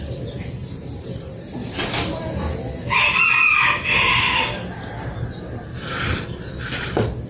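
A rooster crows once, about three seconds in, over a low steady hiss. A short sharp click follows near the end.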